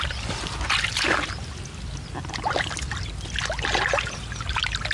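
Hands splashing and scooping through shallow muddy water, with irregular splashes and trickling about every second or so.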